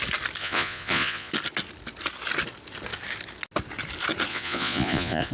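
Dry leaves and dead wood crunching and snapping in a run of irregular sharp cracks.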